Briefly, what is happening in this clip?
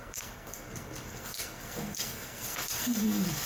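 Cooked shrimp being peeled by hand: shells cracking and snapping as scattered small clicks and crackles.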